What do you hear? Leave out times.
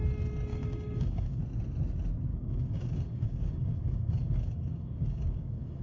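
Steady road and tyre rumble inside a car cabin as the car coasts fast in neutral.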